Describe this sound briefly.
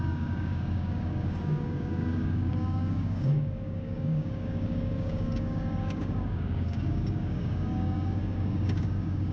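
Caterpillar 994 wheel loader's V16 diesel engine heard from inside the cab, running under load and revving up and down while the machine works, with a few short knocks.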